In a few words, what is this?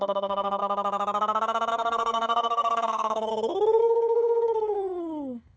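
tone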